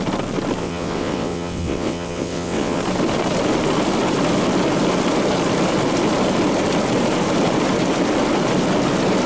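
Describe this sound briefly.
Steady rushing noise of storm wind and rain.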